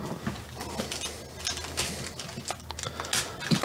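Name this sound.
card pack wrapper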